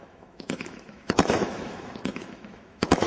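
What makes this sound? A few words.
firework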